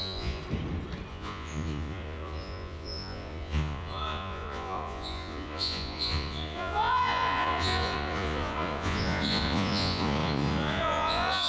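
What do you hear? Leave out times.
Basketball game in a gymnasium: ball bouncing on the hardwood floor with sharp knocks, amid scattered spectators' voices and shouts echoing in the large hall.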